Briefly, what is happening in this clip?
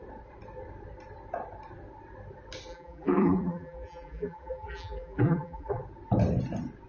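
Irregular clicks, knocks and metallic clinks of a mortise lock body and lock cylinder being handled and fitted into a door panel.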